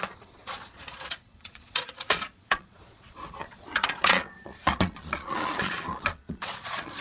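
Handling noise of tool parts on a wooden workbench: an irregular run of clicks, knocks and scrapes as an aluminium guide rail and plastic parts are moved about and a cordless circular saw is picked up.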